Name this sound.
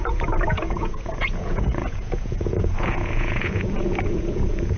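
underwater camera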